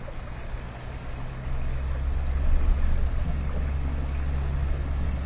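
Boat engine running steadily underway, a low drone that grows louder about one and a half seconds in.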